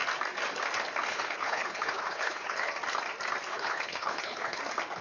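A room full of guests applauding, with dense, steady clapping throughout.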